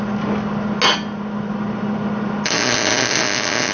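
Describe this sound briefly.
MIG welder arc crackling as weld is laid on a steel gear.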